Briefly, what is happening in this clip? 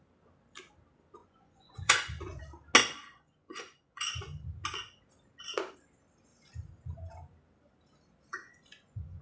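Metal fork and spoon clinking and scraping against a ceramic plate in irregular, sharp taps while eating, with soft chewing between them.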